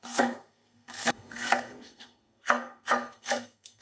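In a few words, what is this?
knife chopping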